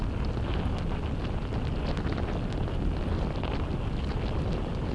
Mizarai, Lithuania, ant nest
through all my years of fieldrecording ants never stop to fascinate me. contact microphones
Alytaus apskritis, Lietuva, 9 September 2022, 11:30